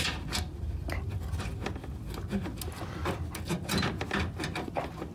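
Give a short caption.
Scattered light clicks and taps, metal on metal, as a bolt is started by hand on the transmission cooler's bottom mount.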